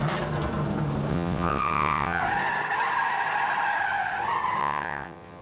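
A Pontiac GTO drift car's V8 running with a steady low note, then tyres squealing loudly for about three and a half seconds, the squeal wavering in pitch before it cuts off suddenly.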